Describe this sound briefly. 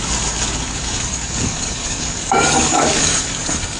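Bluegill fillets and sliced onion frying in butter in a pan, a steady sizzle.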